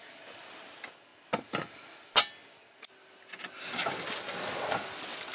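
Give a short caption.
Cookware and utensils being handled: a quick string of sharp clinks and knocks, some ringing briefly.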